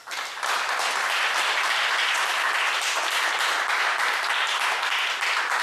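Audience applauding. The clapping builds within the first second and then holds steady.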